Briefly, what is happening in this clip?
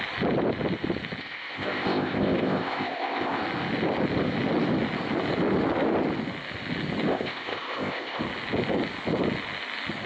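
Wind buffeting the microphone in irregular gusts over the steady, distant hiss of a Boeing 777-200ER's jet engines as the airliner taxis along the runway after landing.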